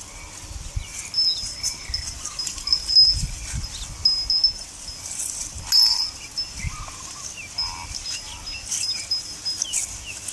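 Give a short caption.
A herd of goats in a pasture.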